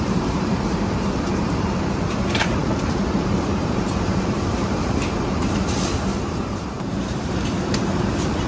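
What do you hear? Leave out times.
Steady cabin noise inside an Airbus A380: a low, even rush of air and engine drone, with a few faint light clicks.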